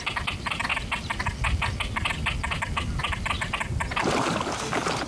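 Great crested grebes calling during courtship: a fast, even series of short clucking notes, about five a second. About four seconds in, the notes give way to a brief harsh noise.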